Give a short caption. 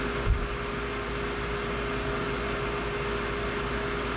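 A steady mechanical hum with a constant tone.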